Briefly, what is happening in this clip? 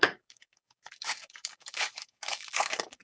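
Scissors cutting open a foil trading-card pack.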